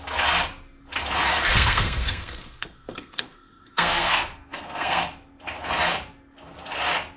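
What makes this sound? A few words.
engine starter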